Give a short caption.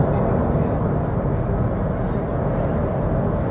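Steady low rumbling of the Cumbre Vieja volcano erupting, its vent fountaining lava, heard from a distance with no separate blasts.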